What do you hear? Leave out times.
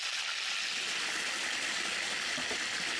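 Steady hiss of cooking in a clay pot over a wood fire. After a short break, banana-stem pieces sizzle loudly and steadily in the hot pot.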